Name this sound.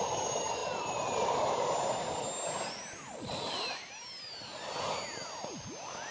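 turbine engine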